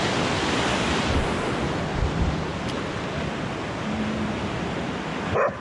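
Steady rushing of a waterfall, which turns duller about a second in. Near the end a dog gives a single short, loud bark.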